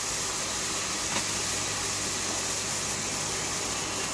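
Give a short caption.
300W CO2 mixed laser cutter: first a steady low hum with a few faint short beeps.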